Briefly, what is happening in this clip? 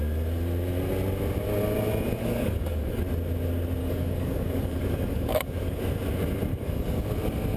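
Motorcycle engine heard from the rider's own bike, accelerating.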